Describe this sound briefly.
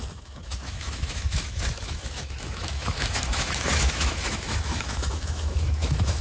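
Dry twigs crackling and leaf litter and ivy rustling as a springer spaniel pushes through woodland undergrowth, with scattered small footfalls.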